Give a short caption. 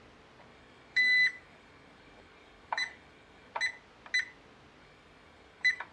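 IDS X64 alarm keypad beeping as its keys are pressed.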